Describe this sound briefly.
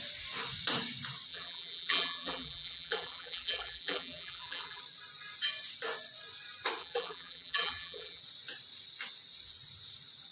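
Vegetables and spice paste frying in a wok with a steady sizzle.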